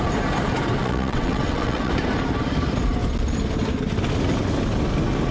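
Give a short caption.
Motor draisine running steadily along narrow-gauge rails, its engine noise even throughout with scattered short knocks.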